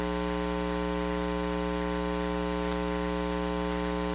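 Steady electrical mains hum with a buzzy stack of tones and a constant hiss, coming from the audio feed rather than the room.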